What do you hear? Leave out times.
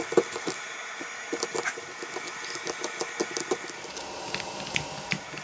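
Small hand tools clicking and scraping against a phone's glass and metal frame, many times over.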